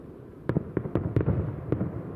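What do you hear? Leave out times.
Aerial firework shells bursting.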